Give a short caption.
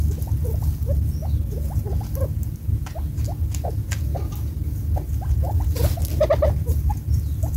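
Natal spurfowl feeding at a seed feeder: scattered small taps and clicks as they peck, over a low steady rumble.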